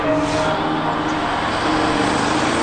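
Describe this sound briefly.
Audi RS6 Avant (C8) with its twin-turbo V8, driving on the road: an even engine note over road noise.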